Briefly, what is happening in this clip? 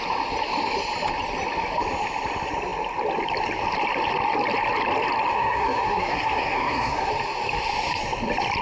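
A scuba diver's regulator breathing underwater.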